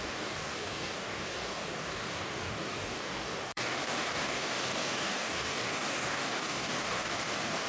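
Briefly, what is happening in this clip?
Waterfall rushing steadily.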